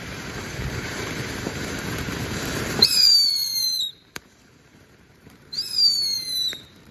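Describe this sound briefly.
Ground fountain firework hissing and crackling.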